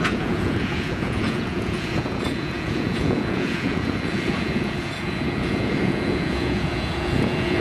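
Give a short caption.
Low-floor city trams running on street track: a steady rumble of wheels on rail with a steady hum from the running gear and motors.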